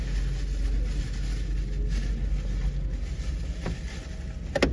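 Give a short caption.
Steady low road and engine rumble heard from inside a moving car in city traffic.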